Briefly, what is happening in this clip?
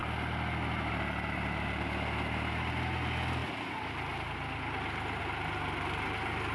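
Tractor diesel engines running in a muddy paddy field.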